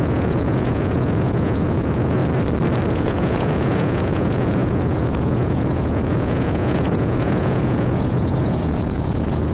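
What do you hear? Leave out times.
MT-03 gyroplane's engine and pusher propeller running steadily in cruise flight, heard from on board as an unbroken drone with rushing air over it.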